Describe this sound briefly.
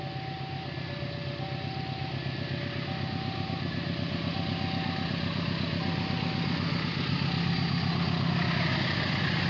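Level-crossing warning alarm repeating a two-tone chime as a diesel-hauled passenger train approaches.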